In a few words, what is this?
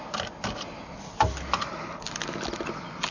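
power drill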